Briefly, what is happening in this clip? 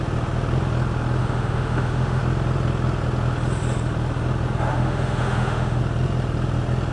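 Suzuki Bandit motorcycle's inline-four engine with an Ixil aftermarket exhaust.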